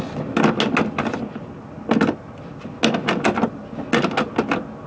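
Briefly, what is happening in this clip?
Half-inch ratcheting wrench clicking in quick runs with short pauses as a toilet's mounting nut is snugged down onto its floor-flange bolt.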